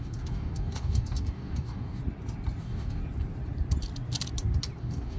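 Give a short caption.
Light metallic clicks and taps as the ignition coil is fitted back onto a 5 HP Briggs & Stratton engine and its mounting screws are started by hand.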